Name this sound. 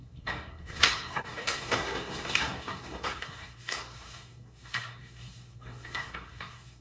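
handling noise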